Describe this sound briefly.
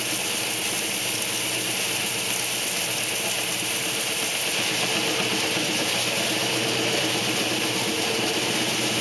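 1968 Kenmore 900 Series top-loading washer spinning: its motor and drive running with a steady hum as the basket turns at speed.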